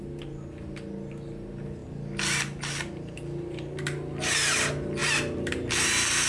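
Bull 20 V cordless hammer drill boring into a masonry wall with an 8 mm bit, run in short bursts. There are four bursts, the last and longest near the end.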